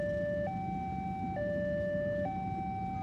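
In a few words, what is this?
level crossing alarm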